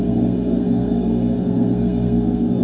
Sound effects > Objects / House appliances
MACHAppl Brazil-Machines, Appliances, Refrigerator, fridge, Hum, Buzz, Light frequency, Interior, Apartment, Rio de Janeiro, Zoom H6, contact mic BF mono
Sound recorded on Zoom H6 with a handmade contact microphone of a refrigerator at night, approximately 1 a.m. There's a high frequency and a strong hum, both constant noises.